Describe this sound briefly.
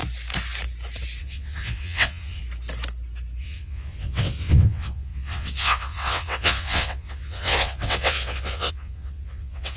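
Rustling and crinkling of paper sticker sheets and clear plastic sleeves as they are handled and pages are turned, in irregular bursts with small clicks.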